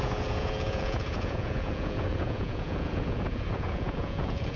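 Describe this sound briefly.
Two-stroke Yamaha F1ZR underbone motorcycle engine running on the move, its pitch drifting slowly with the throttle, over heavy wind rumble on the microphone.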